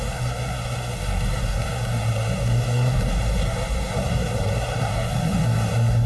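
Steady low hum with a faint hiss underneath: background noise of the recording between sentences, with no speech.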